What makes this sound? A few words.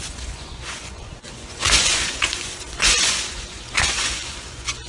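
saw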